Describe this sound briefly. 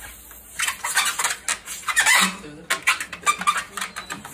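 Inflated rubber balloon squeaking and squealing as it is worked at the neck.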